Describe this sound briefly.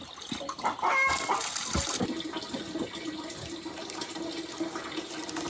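Chickens clucking.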